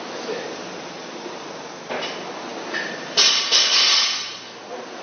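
Concept2 rowing machine's air-resistance flywheel whirring steadily as the rower pulls her strokes, with a loud clatter twice in quick succession a little past halfway.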